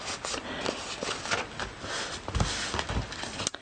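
Paper envelopes rustling and crackling as they are handled and folded, with small taps and a soft low bump a little past halfway.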